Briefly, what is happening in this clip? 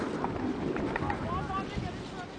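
Wind rumbling on the microphone.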